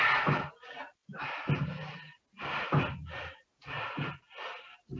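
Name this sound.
breathing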